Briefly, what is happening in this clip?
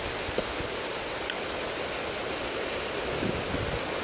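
Cicadas buzzing in a steady, high-pitched, fast-pulsing drone.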